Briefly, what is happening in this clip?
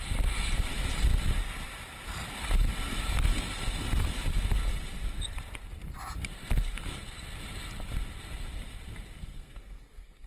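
Wind buffeting a helmet-mounted camera's microphone during a fast mountain-bike descent, in uneven gusts, with tyre rumble on the dirt trail and occasional sharp clicks and rattles from the bike.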